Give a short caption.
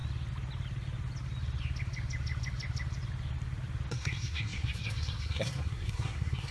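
Small songbirds chirping and calling over a steady low outdoor rumble.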